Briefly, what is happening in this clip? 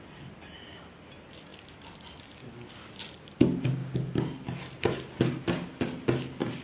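Hands rolling and working a folded sheet of bread dough on a wooden table.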